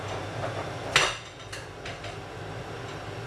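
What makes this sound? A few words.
kitchen utensils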